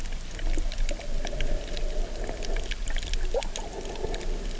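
Underwater ambience of a shallow reef in surge, heard through a GoPro Hero 3's waterproof housing: a low rumble of moving water with many scattered faint clicks, and a brief rising squeak about three and a half seconds in.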